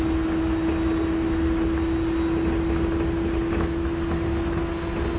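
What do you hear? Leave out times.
Interior running sound of a JR East 701 series electric train: the whine of its MT65 traction motors, one steady tone that climbs slowly in pitch as the train gathers speed, over the low rumble of wheels on rail.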